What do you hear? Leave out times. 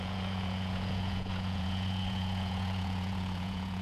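Turbocharged Rotax 915iS four-cylinder engine and propeller of a Just Aircraft SuperSTOL running steadily on the ground.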